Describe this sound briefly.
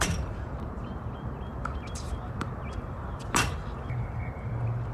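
Sharp pops of a tennis ball being bounced on a hard court and struck with rackets, about half a dozen at uneven intervals.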